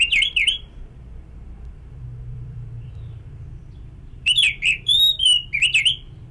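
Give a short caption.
Orange-headed thrush singing: three bursts of quick, varied warbled phrases.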